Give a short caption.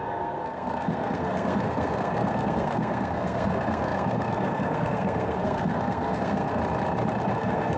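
Large commercial stand mixer running steadily with its paddle beating torrone nougat.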